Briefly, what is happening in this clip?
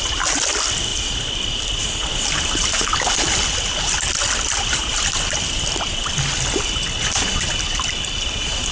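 Water sloshing and splashing as a black bear wades and wallows in a small pool, with several sharper splashes among gentler sloshing, over a steady high-pitched tone.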